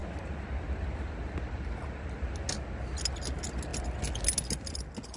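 Dog stroller on pneumatic tyres and a walker's footsteps crunching over a gravel path, close by, with a steady low rumble. A quick run of metallic jingling and clicking comes in the middle, then the sounds drop away about four and a half seconds in as they move off.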